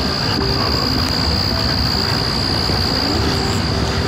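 Crickets trilling: a steady, continuous high-pitched chorus, faint but unbroken.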